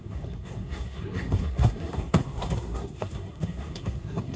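A dog running about in play: irregular, fairly quiet paw thuds and scuffles on the ground, a few heavier ones in the middle.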